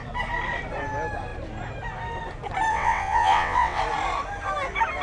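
Many roosters crowing and chickens clucking at once, their calls overlapping, busier and louder from about halfway through.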